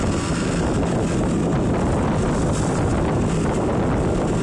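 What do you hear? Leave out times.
Strong wind buffeting the microphone over the steady running of a Shetland 498 motorboat under way in choppy water.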